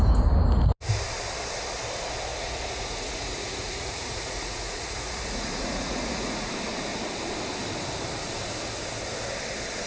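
Brief low rumble of a hand handling the phone, ending in a sharp knock, then a hard cut about half a second in to steady static hiss like a detuned TV that runs unchanged under the end card.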